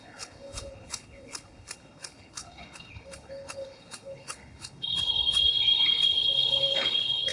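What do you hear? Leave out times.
Manual hedge shears snipping a hedge, the blades clicking shut in quick, irregular runs, with birds chirping now and then.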